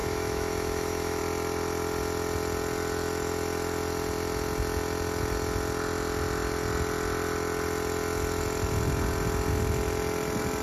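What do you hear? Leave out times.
Small air compressor running steadily, with a spray gun's air hissing at times.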